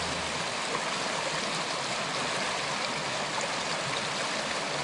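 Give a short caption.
Shallow river water rushing and splashing over stones, a steady, continuous rush.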